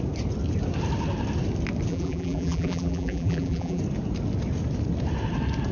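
Two short, high-pitched bleating calls from livestock, one about a second in and one near the end, over scattered clicks of hooves on a gravel road and a steady low rumble.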